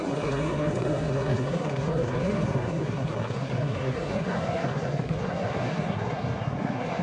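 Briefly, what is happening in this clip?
AH-64 Apache twin-turboshaft helicopter flying low past on its landing approach: steady rotor and turbine noise.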